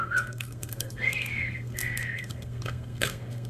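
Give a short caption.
Paper rustling and crinkling with scattered clicks as hands peel an adhesive-backed paper card off a steelbook case.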